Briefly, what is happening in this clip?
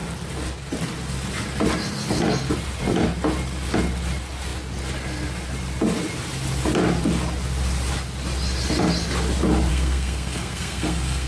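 Wooden spatula stirring and scraping vermicelli around a non-stick frying pan, giving irregular scrapes and taps against the pan, over a light sizzle from the pan.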